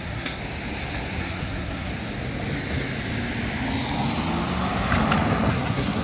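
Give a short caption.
Two EMD diesel road-switcher locomotives, a GP9RM and a GP38-2, running light and approaching, their engine rumble growing louder.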